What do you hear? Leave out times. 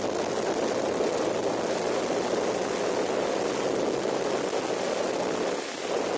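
KTM 990 Super Duke's V-twin engine running at low revs.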